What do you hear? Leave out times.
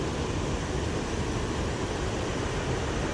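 River water rushing steadily over rocky rapids, an even, unbroken rush.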